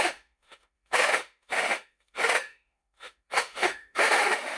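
Cordless drill with a 24 mm hole saw cutting into the thin steel top of an empty camping gas canister, run in six short grinding bursts with the longest near the end.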